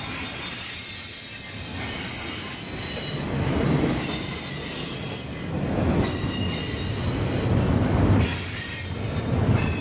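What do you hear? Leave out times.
Norfolk Southern double-stack intermodal freight train rolling past, its cars making a steady rumble. High-pitched wheel squeal comes and goes throughout.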